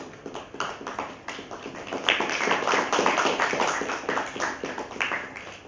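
Audience clapping: scattered claps that swell into full applause about two seconds in, then die away near the end.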